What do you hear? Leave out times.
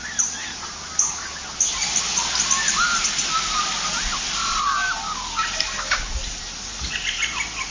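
Several small birds chirping and calling, short scattered chirps overlapping one another, with a few dull low thumps in between.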